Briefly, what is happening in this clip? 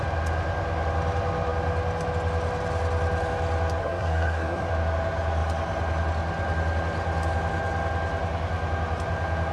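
TasRail diesel-electric freight locomotives running as they roll slowly in with a coal train and come to a stop: a low, pulsing engine rumble with a steady high whine over it.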